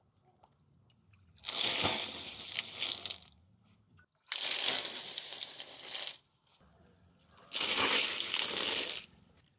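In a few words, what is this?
pouring water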